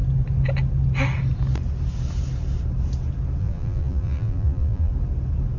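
A car's engine and road rumble heard from inside the cabin as it creeps forward in a queue: a steady low hum.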